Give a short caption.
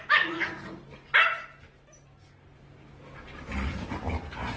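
Rottweiler puppy and adult Rottweilers play-fighting.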